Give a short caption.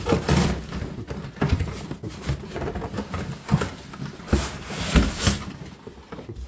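Cardboard shipping box being opened and handled: scraping and rustling of cardboard and packing, with a few knocks.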